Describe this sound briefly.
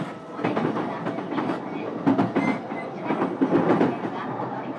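Running sound inside a JR East E233 series electric train's motor car at speed: a steady rumble of wheels on rail, broken by many sharp clacks and knocks as the wheels pass over rail joints.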